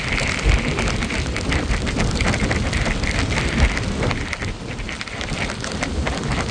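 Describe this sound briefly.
Rough tropical-storm surf breaking and washing up the shore, a steady rushing noise with wind rumble on the microphone.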